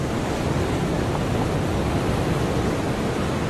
Jizazalay, Ponso no Tao - sound of the waves
sound of the waves
Zoom H6 + Rode NT4